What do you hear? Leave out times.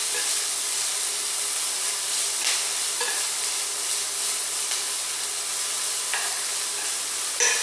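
Chopped parsley and dried tofu sizzling steadily as they stir-fry in oil, tossed with wooden chopsticks that now and then knock against the pan, the loudest knock late on.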